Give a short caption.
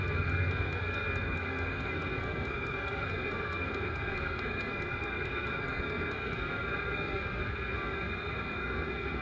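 Vevor diesel air heater running: the steady whine of its blower fan over a combustion hum.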